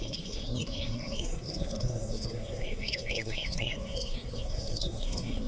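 Small birds chirping and twittering in quick, high notes, with a fast run of about six chirps in the middle. Underneath runs a steady held tone that dips in pitch a couple of times.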